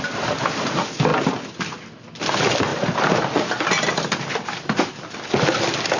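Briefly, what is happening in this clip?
A flat shovel scraping along a hard floor and scooping mixed rubbish, which clatters, crinkles and clinks as it is shovelled up and tipped into a bin, with a few brief pauses.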